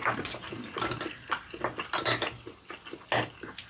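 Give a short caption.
A spoon and chopsticks clinking and scraping against ceramic bowls as rice and raw squid are stirred together and eaten, in irregular taps with a few louder knocks.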